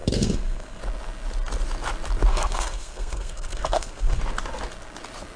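Hands opening a cardboard trading-card hobby box and sliding out the foil packs inside: a string of irregular rustles, scrapes and crinkles, with a sharp tap right at the start.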